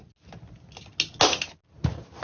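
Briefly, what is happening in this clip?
Handling sounds from reupholstering a chair seat: several sharp clicks and taps amid fabric rustling.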